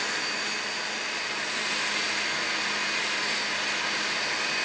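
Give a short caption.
A few clicks and knocks of handling.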